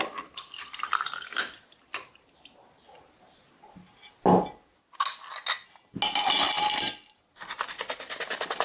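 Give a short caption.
Thin tinplate parts of an old toy pistol being worked with pliers: a run of separate sharp clicks and metal scrapes as the fastening tabs are bent.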